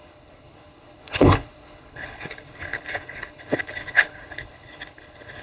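A single sharp thump about one and a half seconds in, then faint rustling and a few light clicks as a leather strip is handled and bent round into a cuff shape.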